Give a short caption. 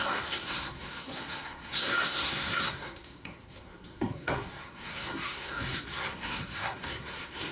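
Restored hand plane cutting along a timber board: a run of rasping strokes as the blade shaves the wood, with a few short pauses between passes.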